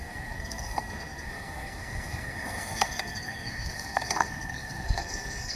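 A steady high-pitched trill from calling animals, frog- or insect-like, holds on one pitch throughout, with a few light clicks and taps scattered over it.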